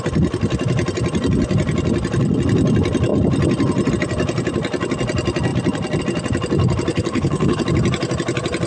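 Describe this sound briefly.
A small fishing boat's engine running steadily as the boat moves across the water.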